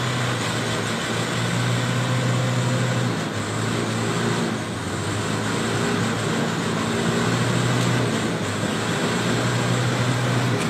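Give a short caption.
Heavy truck's diesel engine running under load as the truck crawls up a muddy slope, a steady low engine note that drops away briefly a few times.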